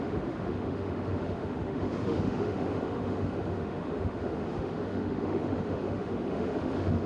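Steady road noise of a moving car heard from inside the cabin: a low, even drone.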